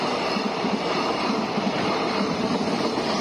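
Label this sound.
freight train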